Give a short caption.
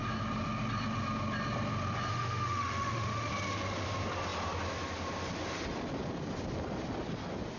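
An approaching train sounding its horn, the horn's pitch sinking slightly as it nears.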